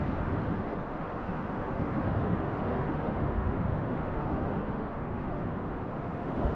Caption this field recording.
Mediterranean Sea on the beach at noontime. Only a slight breeze. The place is called Wave-Beach by the locals, due to the sea usually building up high waves on this side of the island. Not so on this day which made recording possible. Binaural recording. Artificial head microphone set up on the ground, about four meters away from the waterline using an umbrella as windshelter. Microphone facing north west .Recorded with a Sound Devices 702 field recorder and a modified Crown - SASS setup incorporating two Sennheiser mkh 20 microphones.